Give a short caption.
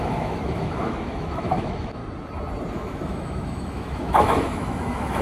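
An N700A Shinkansen train running past on a nearby track.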